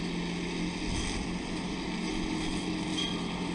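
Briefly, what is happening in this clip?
Tractor engine running under load while its arm-mounted hedge-cutter flail head spins and cuts a roadside hedge, a steady mechanical drone.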